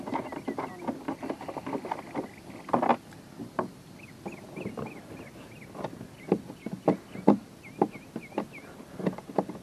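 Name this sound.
tapping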